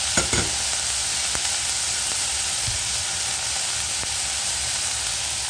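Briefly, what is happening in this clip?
Diced bacon, wet from having been frozen, sizzling steadily in a nonstick pan. A wooden spatula stirs and scrapes across the pan now and then, making brief knocks and scrapes.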